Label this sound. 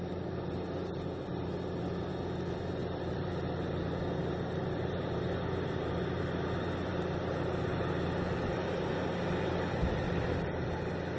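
tractor engine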